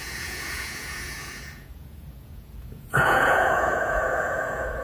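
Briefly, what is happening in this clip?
One slow, deep human breath.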